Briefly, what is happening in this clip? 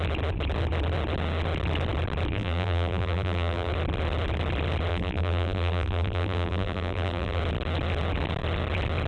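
Steady low rumble of wind and handling noise on a handlebar-mounted camera's microphone while a mountain bike is ridden, with the rough rattle of the bike over the dirt trail.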